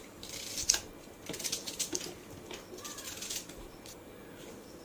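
Onions being peeled with a small knife: dry onion skin crackling and rustling in short scratchy spells, with a light click about a second in.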